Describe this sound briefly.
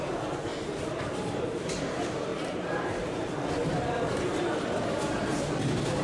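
Background chatter of spectators echoing through a large sports hall during a judo bout.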